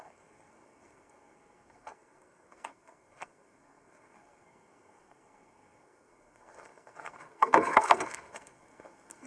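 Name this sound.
scraping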